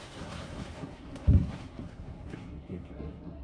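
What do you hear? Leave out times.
Grocery-unpacking noises at a kitchen counter: plastic bags rustling and items knocking and clicking as they are handled.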